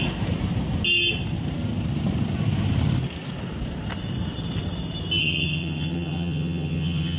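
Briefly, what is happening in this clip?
Road traffic passing.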